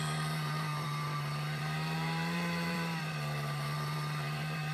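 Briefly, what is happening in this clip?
Stihl two-stroke chainsaw running at full throttle, its pitch wavering slightly as it cuts a timber beam.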